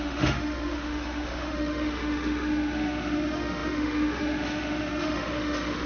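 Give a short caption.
Steady drone of a running motor, a constant mid-pitched hum over a low rumble.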